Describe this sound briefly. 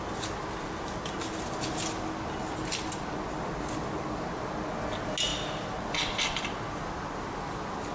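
Light clicks and knocks of hand tools being picked up and handled on a workbench.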